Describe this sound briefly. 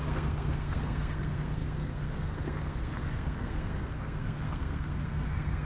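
Fast river current rushing steadily, with wind on the microphone and a constant low hum beneath.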